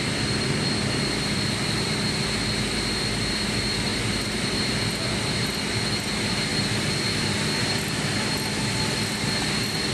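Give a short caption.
Steady drone of running industrial machinery, with a constant high-pitched whine over a low hum.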